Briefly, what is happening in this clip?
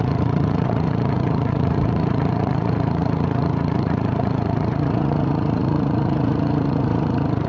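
2021 Husqvarna 701 Supermoto's single-cylinder four-stroke engine, with a Wings exhaust, running under way at a steady cruise.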